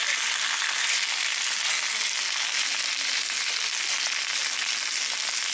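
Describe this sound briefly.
A knife taps on a plastic cutting board, chopping green onion.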